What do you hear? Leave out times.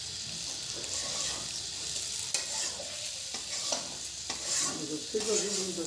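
River prawns sizzling in hot mustard oil in a metal kadai, stirred with a spatula that scrapes against the pan in repeated strokes.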